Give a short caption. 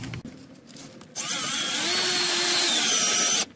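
Cordless drill driving a screw through vinyl J channel into the wall.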